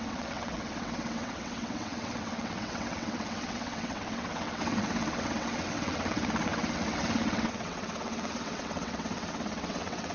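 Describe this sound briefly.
Coast Guard MH-60 Jayhawk helicopter running on a ship's flight deck.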